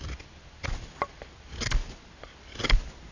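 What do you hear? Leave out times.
Scandi-ground O1 tool-steel bushcraft knife (LT Wright GNS) making power cuts into a stick, carving it to a point.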